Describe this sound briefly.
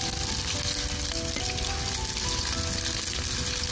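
Grated potato patties sizzling as they fry in a wide pan of hot oil.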